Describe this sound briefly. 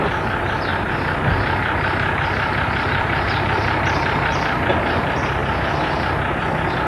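Motor vehicle engine running steadily amid outdoor traffic noise.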